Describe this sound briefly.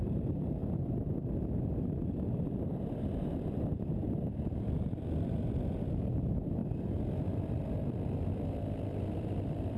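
Paramotor engine and propeller running in flight, mixed with heavy wind buffeting on the microphone.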